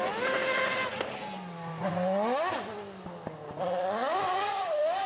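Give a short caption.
Formula 1 car's high-revving V8 engine held at high revs and blipped up and down during donuts.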